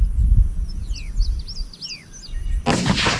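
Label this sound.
rifle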